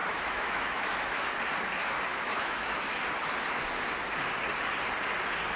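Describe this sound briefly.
Concert audience applauding steadily, a sustained wash of many hands clapping.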